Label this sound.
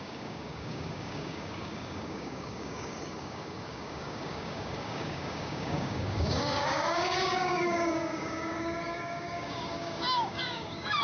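drone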